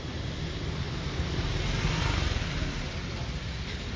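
Steady street traffic rumble, with a passing vehicle swelling louder about two seconds in.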